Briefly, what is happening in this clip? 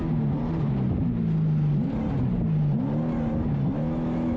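Mason all-wheel-drive trophy truck's engine revving hard.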